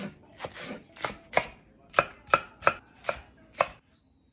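Chef's knife chopping green onions on a wooden cutting board: about nine sharp, unevenly spaced chops, stopping about four seconds in.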